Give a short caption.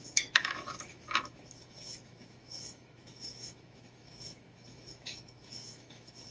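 Scattered light clicks and scrapes from a long-handled plastic cat brush being worked through cage bars, loudest in a few short clusters.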